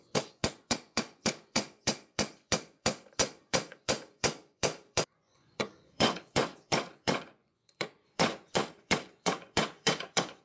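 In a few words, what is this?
hammer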